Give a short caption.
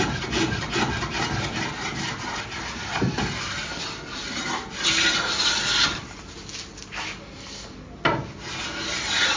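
Restored hand plane cutting along a timber board: a run of rasping strokes as the blade shaves the wood, with a few short pauses between passes.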